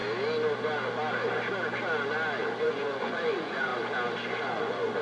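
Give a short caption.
A distant CB station's voice coming in over skip through a Galaxy CB radio's speaker, garbled and wavering under static and a steady low hum. It is the other station answering the call.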